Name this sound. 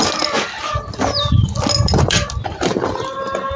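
PVC tube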